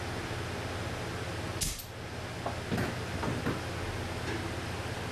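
Hand tools clanking: a sharp metal clank about two seconds in, a few lighter knocks around three seconds, and another sharp clank near the end, over a steady low hum.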